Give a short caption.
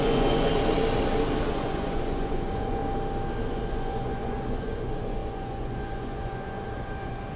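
Airbus A220's auxiliary power unit running, supplying air to the cabin: a steady whine over a constant rush of air.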